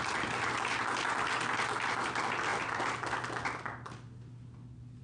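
Audience applauding: a dense spell of clapping that stops about three and a half seconds in.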